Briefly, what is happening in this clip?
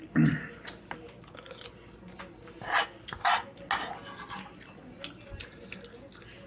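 A metal spoon clinking and scraping against a frying pan as fried rice is scooped up, in a series of sharp clicks, with some chewing in between.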